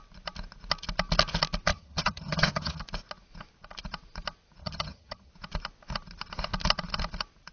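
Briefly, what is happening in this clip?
Mountain bike jolting down a rough dirt trail: a dense, irregular clatter of clicks and rattles from the bike and its mounted camera, louder in several bursts over the bumpier stretches.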